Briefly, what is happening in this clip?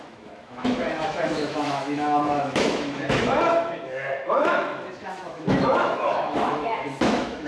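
Gloved punches landing on focus mitts.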